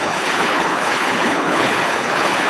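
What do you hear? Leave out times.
Paperboard edge protector production line running: a steady, dense mechanical clatter and whir of the paper-fed forming machinery.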